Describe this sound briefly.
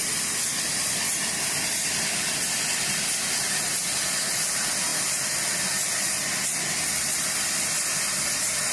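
Large sawmill band saw running steadily as a log is fed through its blade lengthwise, a loud, even hiss with no breaks.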